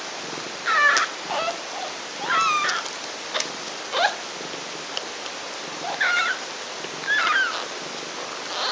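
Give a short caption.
Newborn kittens mewing while nursing.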